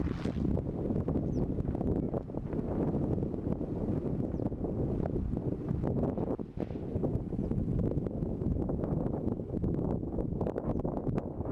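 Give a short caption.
Heavy wind buffeting the microphone throughout.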